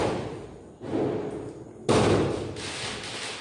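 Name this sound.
thud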